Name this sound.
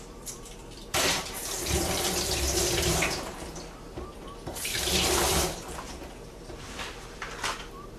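water tap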